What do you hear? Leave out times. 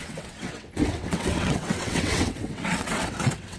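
Box cutter slitting packing tape on a cardboard box, with cardboard scraping and rustling.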